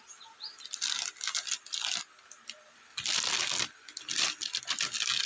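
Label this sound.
plastic bag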